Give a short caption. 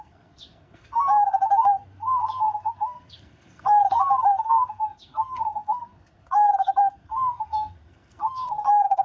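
Zebra dove (perkutut) singing.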